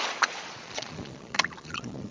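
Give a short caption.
Water washing and lapping, with a few sharp knocks scattered through it.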